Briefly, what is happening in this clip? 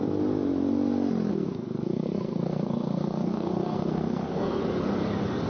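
Diesel-electric locomotive engine running under load as it pulls a coach and a baggage van out on a shunting move.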